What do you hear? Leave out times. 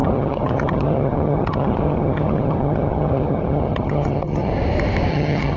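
Muddy floodwater pouring over a weir and churning through a flooded pool: a steady, loud rush of turbulent water.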